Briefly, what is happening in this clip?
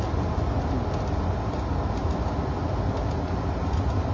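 Steady low rumble and road noise of a moving vehicle, heard from inside its cabin.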